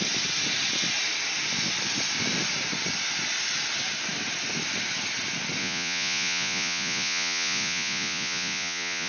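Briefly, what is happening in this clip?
NSW P-class (32 class) steam locomotive 3237 letting off a loud, steady hiss of steam from its open cylinder drain cocks as it starts slowly away, with irregular low beats underneath.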